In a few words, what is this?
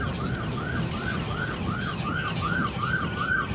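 siren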